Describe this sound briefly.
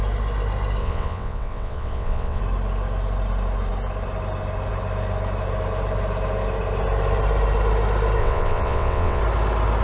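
Narrow-gauge diesel locomotive departing with a passenger train.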